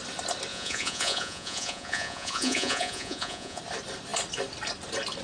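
Water sloshing and splashing in a washing-up bowl as a soft-soldered brass tank is scrubbed and turned by hand with a cloth, washing off the soldering flux. The splashes and drips come irregularly, with a sharper splash about four and a half seconds in.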